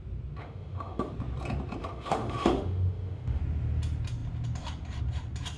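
Light metallic clicks and rattles of a go-kart wheel being fitted on its axle shaft and a nut turned on by hand, loudest a little over one and a half seconds in, over a low steady hum.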